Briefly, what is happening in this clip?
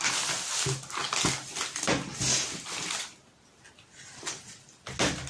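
Foil and plastic food packets crinkling and rustling as they are handled and dropped into a wicker basket. The rustling comes in spells with short quiet gaps.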